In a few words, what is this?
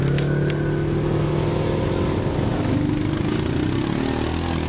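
rifle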